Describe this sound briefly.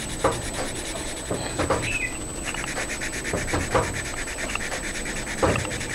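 Coloured pencil rubbing and scratching faintly on paper as a drawing is shaded in, with a few soft ticks scattered through.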